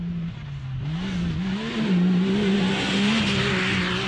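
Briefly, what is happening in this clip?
Side-by-side UTV engines running hard over loose dirt and gravel, revving up and down so the pitch rises and falls.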